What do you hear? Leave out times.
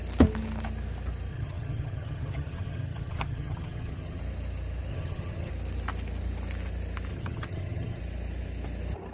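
A car engine runs steadily at low revs as the tyre creeps over grit.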